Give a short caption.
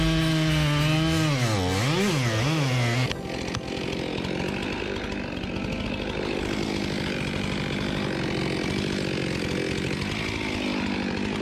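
Stihl two-stroke chainsaw cutting through a cherry log at full throttle, its engine note dipping and recovering as the chain loads up in the cut.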